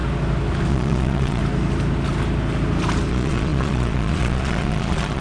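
A steady low engine hum from a running vehicle, with light rain ticking on an umbrella overhead.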